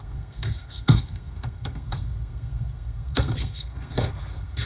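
A handful of faint, light taps and clicks from paper planner supplies being handled on a desk, the sharpest about a second in, over a steady faint low hum.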